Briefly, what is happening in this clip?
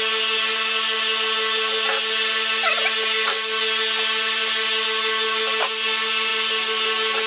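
Small bench belt sander with a coarse 40-grit belt running steadily, grinding the wooden handle of a machete: a constant motor hum under a bright sanding hiss.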